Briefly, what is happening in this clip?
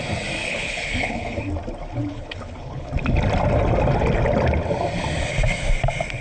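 Scuba diver breathing through a regulator underwater.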